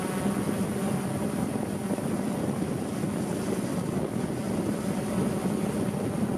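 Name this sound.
drone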